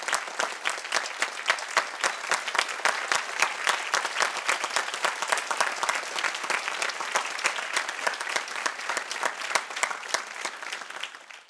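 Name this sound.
audience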